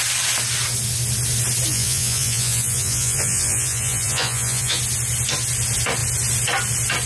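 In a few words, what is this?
plasma cutter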